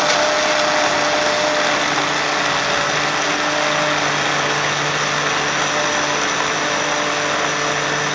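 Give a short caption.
Electric hand blender running in a saucepan of lentil soup, pureeing it.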